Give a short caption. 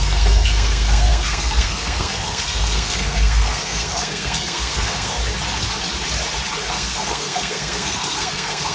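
Steady rushing, hissing noise.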